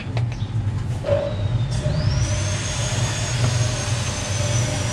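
A steady low machine hum, with a few light clicks at the start; about two seconds in a high whine rises and then holds.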